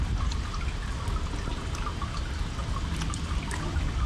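Water running from the bamboo spouts of a Shinto shrine purification basin (chōzuya), trickling and splashing over hands being rinsed in the stream.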